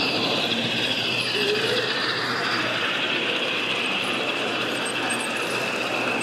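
HO-scale Märklin model train running past: a K.W.St.E. class C steam locomotive and its coaches, with a steady mechanical clatter of wheels and gearing on the track.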